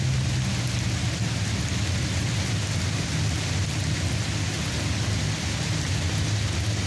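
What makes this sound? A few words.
rain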